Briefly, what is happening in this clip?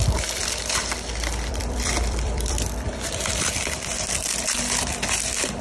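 Plastic bubble wrap crinkling and crackling as it is cut open with scissors and pulled off a phone box.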